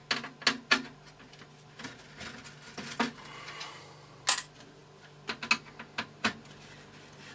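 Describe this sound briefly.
Irregular clicks, taps and knocks of parts being handled and pulled out inside an opened desktop computer's plastic case, with a screwdriver in use.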